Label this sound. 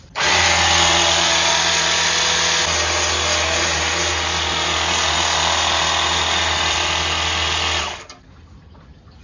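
electric motor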